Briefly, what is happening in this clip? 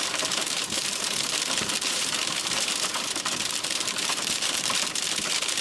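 Heavy rain pouring down: a dense, steady hiss of countless drops pattering on hard surfaces.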